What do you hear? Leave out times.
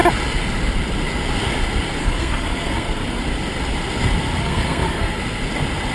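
Steady, quiet rush of river water and wind around a drifting raft.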